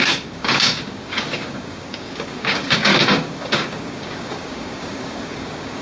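Plastic paper input tray of an HP OfficeJet Pro 9015 printer being pulled out by hand: a run of clicks and knocks, two sharp ones in the first second and a cluster around three seconds in.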